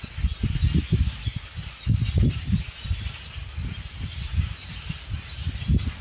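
Irregular low gusts of wind buffeting the microphone, loudest about two seconds in and again near the end. Beneath them is the faint, continuous chatter of a large foraging flock of common grackles.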